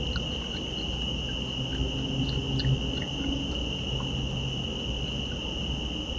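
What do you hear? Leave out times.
Steady chorus of night insects, a continuous high trill, with faint scattered ticks and clinks from a raccoon feeding at food dishes.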